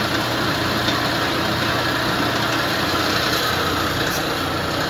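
Polamco TUG-40 geared-head lathe running steadily with its six-jaw chuck spinning at about 600 RPM: a constant hum from the motor and headstock gearing.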